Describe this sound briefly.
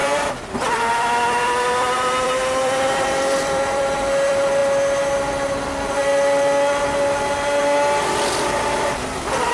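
A 600 hp four-rotor Wankel rotary engine in a 1991 Mazda RX-7 GTO race car, heard from inside the cockpit on track.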